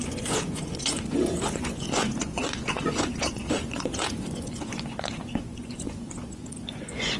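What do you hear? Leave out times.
Close-miked eating sounds: a person chewing and biting food.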